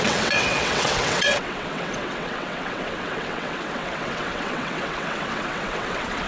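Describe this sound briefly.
A metal spoon clinks against a metal pot a few times, with a short ring each time.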